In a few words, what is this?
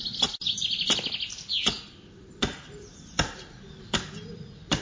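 adze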